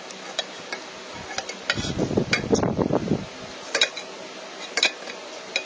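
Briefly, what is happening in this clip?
Metal spoon clinking and scraping against a plate during a meal: scattered sharp clicks.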